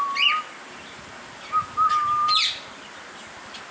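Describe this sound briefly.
Cockatiels and other cage birds in an aviary calling.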